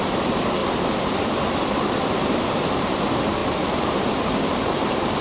Lindrick with Studley Royal and Fountains, UK - The Cascade ...
The Cascade ... Studley Royal Water Gardens ... lavalier mics clipped to sandwich box ... warm sunny afternoon ... distant Canada geese ...
Ripon, UK, 15 September 2016, 14:00